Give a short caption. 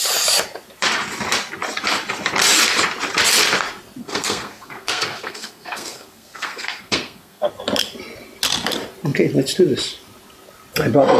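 Sheets of paper being handled on a workbench: crisp rustling and scraping with many small clicks, coming in stop-start bursts.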